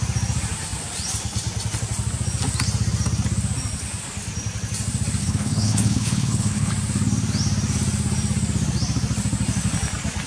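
An engine running steadily at low revs, a low pulsing hum that eases slightly about four seconds in and swells again. A high rising call repeats about every second and a half above it.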